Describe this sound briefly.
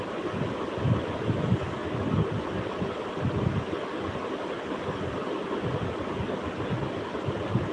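Steady background hiss with many soft, irregular low thumps and flutters, the kind of muffled noise picked up when something brushes or buffets a phone's microphone.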